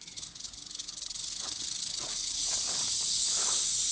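Rattlesnake rattling its tail in warning: separate clicks that speed up and merge into a continuous high buzz, growing louder over the first few seconds and then holding steady.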